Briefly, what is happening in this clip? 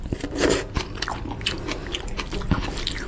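Close-miked chewing and mouth sounds of a person eating curry and rice by hand: many sharp wet clicks and smacks.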